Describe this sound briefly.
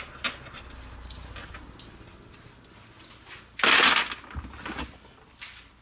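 Small pieces of copper scrap clinking one by one as they are dropped into a plastic crate.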